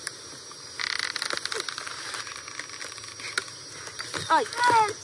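A crackling rustle lasting about a second, starting about a second in, then a boy's short cry of "ay" near the end.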